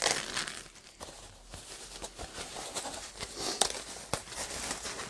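Plastic packaging wrap crinkling and rustling as it is handled and pulled off a package, with a few sharper crackles in the second half.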